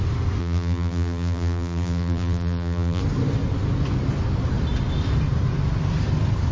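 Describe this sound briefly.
Steady street traffic: vehicle engines running with a continuous low hum, and a few faint clicks.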